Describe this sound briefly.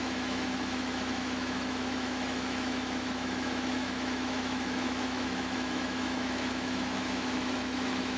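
Heavy diesel engines of a dump truck and a Volvo asphalt paver running steadily at constant speed with a strong, even hum while the dump bed is raised to tip its load into the paver.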